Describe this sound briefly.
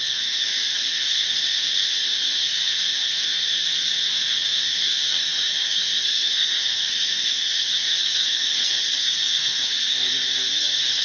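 Steady, unbroken high-pitched insect chorus, a constant shrill with no pauses or changes in level.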